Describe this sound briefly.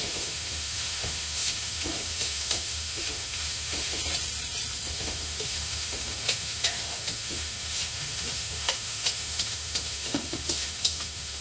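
Fried rice sizzling in a stainless steel wok while a spatula stirs and scrapes it. Irregular sharp taps and scrapes of the spatula against the pan sound over a steady frying hiss.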